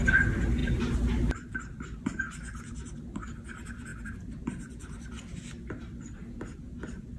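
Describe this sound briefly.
Apple Pencil tip tapping and scratching across an iPad Pro 12.9 screen in quick short strokes.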